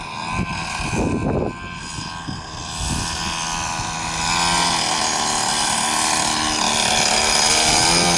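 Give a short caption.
Yak-55 aerobatic plane's engine and propeller during aerobatic flight.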